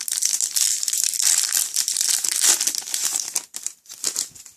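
Foil wrapper of an Upper Deck MVP hockey card pack being torn open and crinkled by hand: dense crackling for about three and a half seconds, then a few lighter crinkles that stop near the end.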